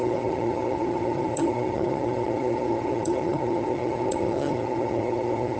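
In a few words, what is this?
computer mouse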